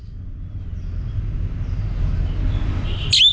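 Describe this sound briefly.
Orange-headed thrush singing.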